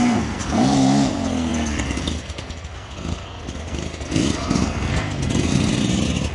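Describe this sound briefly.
Enduro dirt-bike engines revving up and down over and over as the bikes are worked up a steep forest climb.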